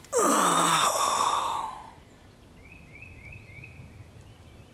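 A man's long, heavy sigh, voiced and falling in pitch, lasting about a second and a half. A few faint high chirps follow.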